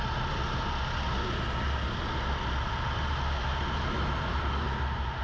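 Rental go-kart engine running at steady high revs under race load, with no speech.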